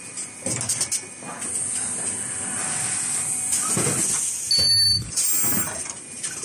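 An automated N95 cup mask machine running. Pneumatic cylinders knock and hiss at irregular intervals over a steady high hiss, and a brief high-pitched tone sounds about four and a half seconds in.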